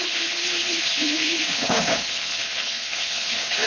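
Chips frying in hot oil on high heat: a steady sizzle, with a sharp metal clank about two seconds in.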